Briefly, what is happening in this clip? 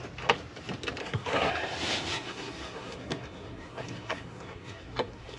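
Wires and a plastic dash panel being handled by hand: scattered light clicks and taps.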